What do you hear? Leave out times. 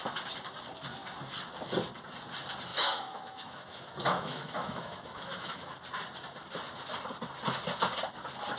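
Young puppies giving short, high-pitched whimpering cries scattered through, the loudest a few sharp yelps, over a constant patter of small scratches and scuffles as they scramble about on cardboard.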